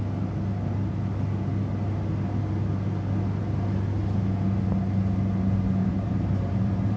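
Laboratory fume hood's extraction fan running with a low, steady hum.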